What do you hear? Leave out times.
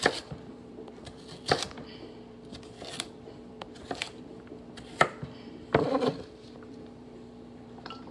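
Chef's knife chopping carrots on a wooden cutting board.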